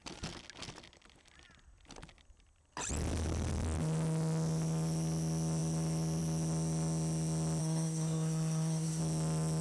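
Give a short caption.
Uneven rustling and knocks.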